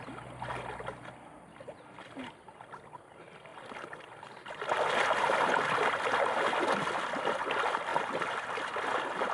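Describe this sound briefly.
Water splashing and sloshing in two long spells.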